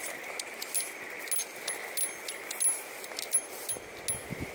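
Small metal items jingling and clicking irregularly, several clinks a second, as a person walks. A steady faint high-pitched hum runs underneath.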